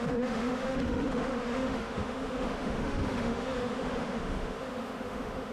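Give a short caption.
Honey bees buzzing around an open hive: a steady hum whose pitch wavers slightly.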